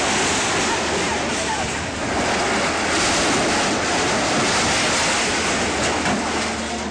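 Loud, distorted din of a crowd in the street: many voices blurred into a dense, unbroken noise.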